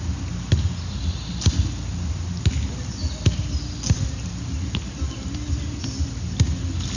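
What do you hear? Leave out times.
Soccer ball being juggled.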